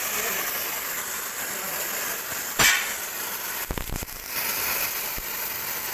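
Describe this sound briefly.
Gas torch hissing steadily as steel plate is cut and welded.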